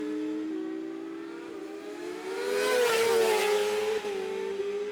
Jacksons Ln, Scarborough, UK - Gold Cup 2020 ...
Gold Cup 2020 ... 600 evens practice ... dpa bag MixPre3 ...